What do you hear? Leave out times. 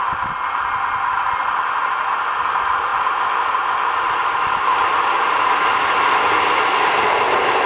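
ALe 582 electric multiple unit running along the line toward and past the trackside, with a steady whine from the train and a repeated clicking of its wheels over the rail joints.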